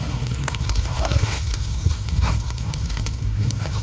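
Charcoal fire crackling under a whole pig roasting on a spit, with scattered sharp pops and ticks over a steady low rumble.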